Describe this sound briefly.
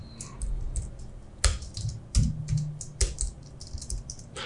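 Computer keyboard being typed on, with irregular, scattered keystrokes and short pauses between bursts.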